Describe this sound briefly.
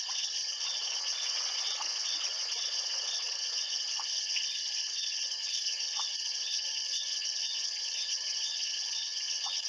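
Night chorus of frogs and insects at a waterhole.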